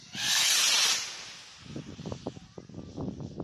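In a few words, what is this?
firework rocket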